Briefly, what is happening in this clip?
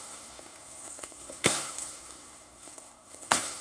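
Fiskars XA23 brush hook chopping into rose bramble canes.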